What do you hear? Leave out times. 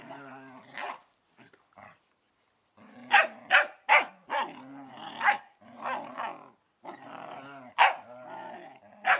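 Smooth collie puppies play-growling and barking as they wrestle.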